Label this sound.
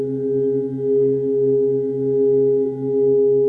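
meditation drone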